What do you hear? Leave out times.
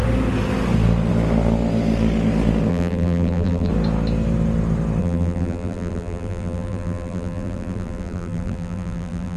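Road traffic: motor vehicle engines running with a steady drone.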